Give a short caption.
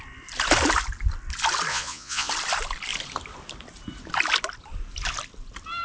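Zander hooked in the flank thrashing at the water's surface as it is brought in, in several separate bursts of splashing.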